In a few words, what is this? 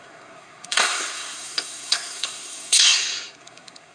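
machine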